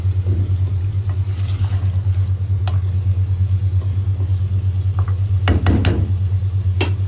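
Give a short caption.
Chicken pieces sizzling lightly in an earthenware clay pot as they are stirred with a wooden spoon, over a steady low hum.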